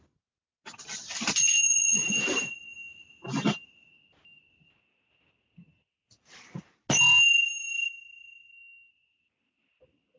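A small hand-held bell is struck twice, about five and a half seconds apart, to signal the start of a meditation. Each strike rings with a clear high tone that fades over about two seconds. Handling rustle is heard around the first strike.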